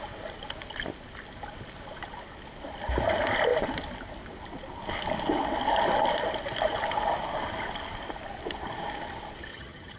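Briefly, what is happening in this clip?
Muffled underwater sound from a camera held beneath the surface: faint water movement and bubbling that swells now and then, with scattered soft clicks and knocks.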